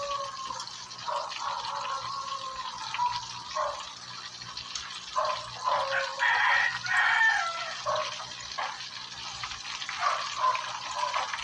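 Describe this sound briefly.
Breaded fish fillets sizzling and crackling in a pan of hot oil, with scattered clicks of metal tongs as the pieces are turned.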